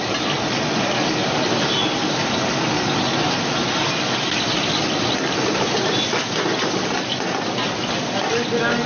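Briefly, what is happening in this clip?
Chicken curry sizzling in a wok over a gas burner while a long metal ladle stirs it, scraping against the pan.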